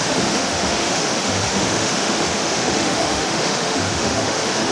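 Steady rushing of whitewater rapids, a loud, even roar of churning water.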